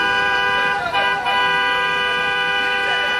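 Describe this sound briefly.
A car horn held down in one long continuous blast, its two tones sounding together, with a few brief dips in level.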